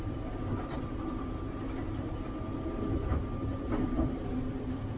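Case IH 2144 combine running while it harvests soybeans with its bean head, heard from inside the cab: a steady machine drone with a thin whine on top. A few light clicks and knocks come through over it.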